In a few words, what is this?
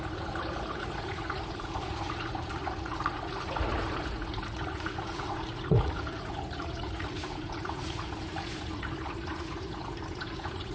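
room tone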